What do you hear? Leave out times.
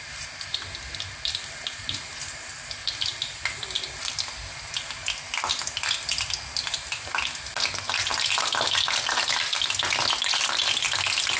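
Batter-coated salt cod frying in hot oil in a pan.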